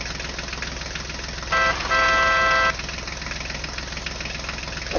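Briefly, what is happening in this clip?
Tractor engine running steadily with a low chug.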